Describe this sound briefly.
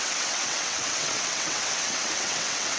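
Muddy floodwater rushing and churning through a washed-out road embankment, a steady continuous rushing noise.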